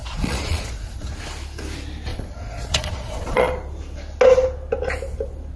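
Metal clinks and knocks as a metal engine cover is handled and offered up to a Honda GL1500 flat-six engine: small clicks, then three sharper knocks about three, three and a half and four and a half seconds in, the last the loudest, each of the later two leaving a short metallic ring.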